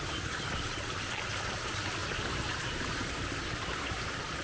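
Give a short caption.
Muddy stormwater runoff pouring from a road culvert pipe and running down an erosion gully: a steady rush of water that slowly fades.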